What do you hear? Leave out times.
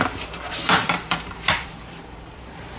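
Irregular small clicks and taps of tweezers and plastic and metal phone parts as a Huawei Y7 2019 smartphone is reassembled: flex connectors pressed onto the motherboard and its cover plate fitted.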